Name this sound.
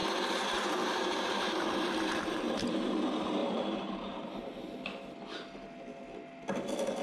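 coffee grinder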